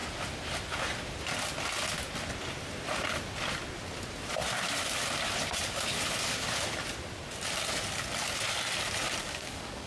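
Rustling and scraping in irregular bursts from bamboo poles being handled and shifted on a lean-to wall, with two sharp clicks about four and five seconds in.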